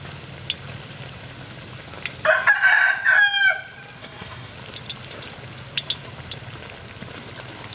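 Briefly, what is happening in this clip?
Battered squid pieces deep-frying in a wok of oil, a steady sizzle with occasional sharp clicks of metal tongs against the pan.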